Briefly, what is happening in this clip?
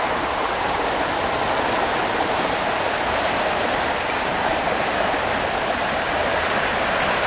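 A flooded creek swollen with storm runoff, its muddy water rushing and churning over riffles and around tree trunks in a steady, unbroken stream noise.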